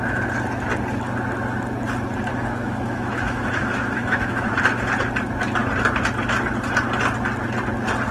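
A steady low mechanical hum with a higher whine above it, with a scatter of short faint clicks in the second half.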